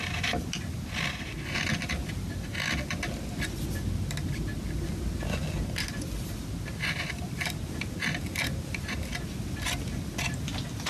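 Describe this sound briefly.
Small hand carving gouge cutting walnut.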